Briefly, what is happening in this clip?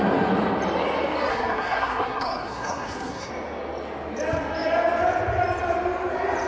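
Basketball bouncing on the court during live play in a large hall, with voices and crowd noise throughout.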